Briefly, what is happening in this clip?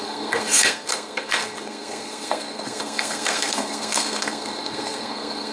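Countertop vacuum sealer running through a sealing cycle.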